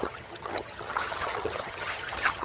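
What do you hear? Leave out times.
Footsteps crunching on creek-bed gravel at an irregular walking pace, over the faint sound of a shallow creek running.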